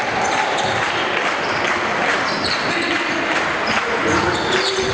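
Basketball dribbled on a hardwood court, with short high squeaks and the steady murmur of a crowd in a hall.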